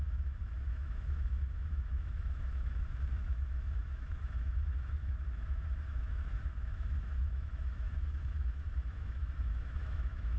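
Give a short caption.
2009 Harley-Davidson Dyna Super Glide's Twin Cam V-twin running at a steady cruising speed, heard from the rider's position, with a constant low wind rumble on the microphone as the loudest part.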